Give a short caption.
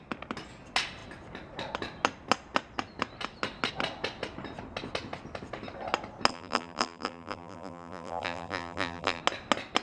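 Paving hammer striking small stone cobbles as they are tapped down into a sand bed and trimmed by hand, in quick repeated sharp clinking taps.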